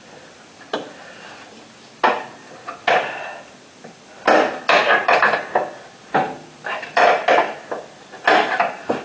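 Pliers clinking and tapping against a steel cotter pin and the deck-lift bracket as the pin's ends are bent over: a dozen or more irregular sharp metal clicks and taps, thickest in the second half.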